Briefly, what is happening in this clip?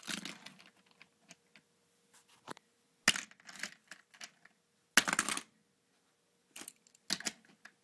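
A die-cast toy car and the plastic parts of a toy playset clicking, rattling and scraping in short, irregular bursts as the car is loaded onto a plastic launcher and sent along the plastic track.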